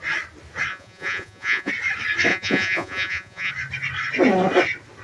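Ducks quacking in short, repeated calls, several a second, with one lower, longer call about four seconds in.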